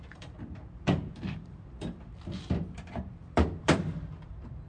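Hinged side locker door and its latches on a Land Rover Defender 110 body being worked and shut: a run of sharp metal clunks and knocks, the loudest two close together about three and a half seconds in.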